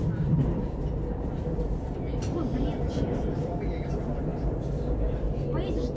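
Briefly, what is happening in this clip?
Interior of a commuter train car in motion: a continuous rumble and running hum from the train, with passengers' voices over it in the first part.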